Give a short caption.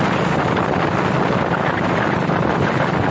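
Motorcycle engine running steadily at speed, with wind rushing over the microphone.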